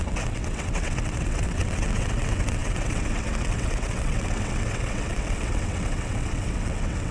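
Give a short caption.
A steady low rumble.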